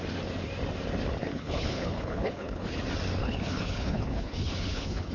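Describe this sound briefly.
Wind buffeting the microphone on the water, a continuous fluttering rush over a steady low drone.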